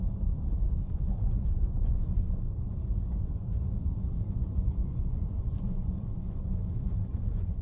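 Steady low rumble of a car driving, engine and road noise picked up by a dash camera.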